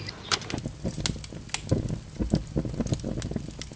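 Kerosene-soaked charcoal catching fire in a terracotta flower-pot barbecue: the flames crackle with many sharp, irregular pops, starting about half a second in, over a low rumble.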